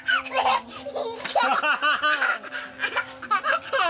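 A toddler girl laughing in repeated short peals, rising to a long, high, warbling squeal of laughter near the end as she is swept up.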